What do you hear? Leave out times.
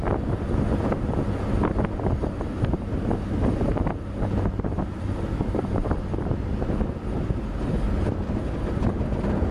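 Riding in the open wood bed of a 1966 Chevrolet pickup truck: steady engine hum and road noise, with wind buffeting the microphone and a constant clattering rattle of the bed and loose bolts.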